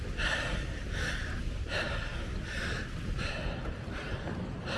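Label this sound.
breathing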